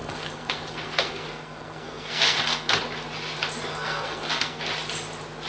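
Dry flattened rice (poha) poured from a packet into a stainless steel bowl, the flakes rustling and pattering against the steel in irregular bursts, loudest about two seconds in.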